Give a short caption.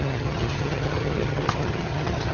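Steady low hum of a car idling while parked, heard from inside the cabin, with a faint even hiss and a couple of small ticks.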